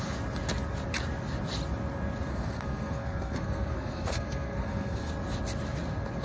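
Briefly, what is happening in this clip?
Steady low background rumble with a faint steady hum, broken by a few light, scattered clicks.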